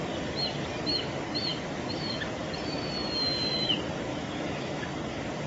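A juvenile mountain hawk-eagle calling with thin high whistles: four short notes about two a second, then a longer drawn-out whistle that drops away at its end, about three and a half seconds in.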